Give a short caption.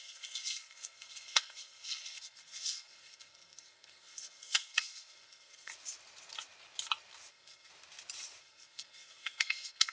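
Origami paper being handled and folded by hand: irregular rustling and crackling of the sheet, with scattered sharp crackles as it is pressed and creased.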